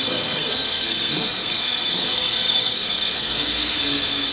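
DroneX Pro toy quadcopter in flight: its small motors and propellers give a steady high-pitched whine over a hiss.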